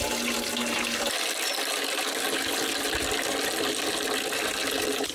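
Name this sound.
water tap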